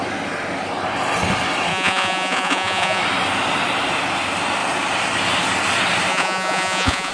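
Vacuum cleaner running steadily, with air rushing into the open end of its hose as it sucks over a tiled floor. The hiss turns brighter and a little louder about a second in.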